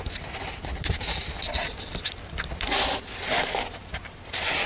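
Small plastic clicks and scraping as fingers press and fit together the plastic case of a camera battery pack around a new lithium-ion cell. A few sharp ticks are scattered throughout, with a louder rustle near the end.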